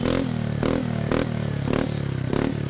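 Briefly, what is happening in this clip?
TVS Ntorq single-cylinder scooter engine running through an aftermarket exhaust on a bend pipe, idling steadily and blipped over and over with short, sharp throttle stabs.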